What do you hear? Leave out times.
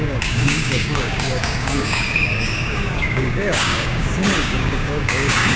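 Badminton rackets striking a shuttlecock, sharp clicks that echo around a large hall, with players' voices in between rallies.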